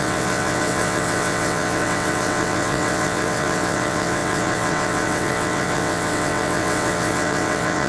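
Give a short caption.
SUV engine idling steadily close by, an even, unchanging hum.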